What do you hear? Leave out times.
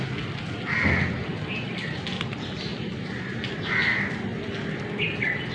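Birds calling outdoors.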